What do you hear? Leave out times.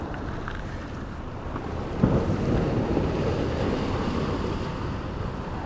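Wind buffeting the microphone, with the sea washing against the breakwater rocks.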